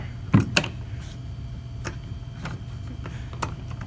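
Light plastic clicks and taps as the tether between an American Flyer FlyerChief locomotive and its tender is fitted back into its socket, a handful of separate clicks spread over the few seconds.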